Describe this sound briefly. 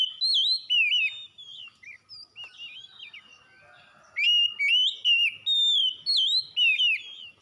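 Oriental magpie-robin singing.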